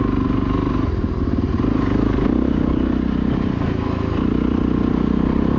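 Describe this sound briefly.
Dirt bike engine running while being ridden, its note rising and falling with the throttle.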